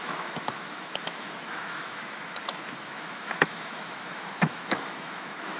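Computer mouse and keyboard clicks while an equation is entered: about a dozen short sharp clicks, several in quick pairs, over faint steady hiss.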